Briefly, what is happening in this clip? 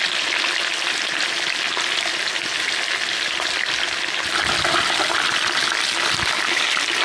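Whole country chickens deep-frying in hot oil in a large pan.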